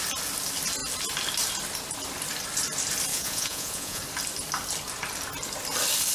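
Battered buffalo fish pieces deep-frying in a pot of hot oil, the oil bubbling and sizzling steadily with a louder surge of sizzle near the end. Metal tongs click a few times as they move the pieces.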